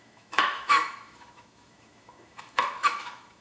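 Chef's knife chopping the ends off green beans onto a plastic cutting board: sharp chops in quick pairs, about half a second in and again about two and a half seconds in, with one more at the end.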